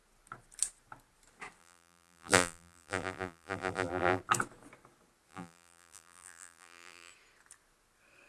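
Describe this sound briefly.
Hand-operated leather press setting a rivet in a leather strap.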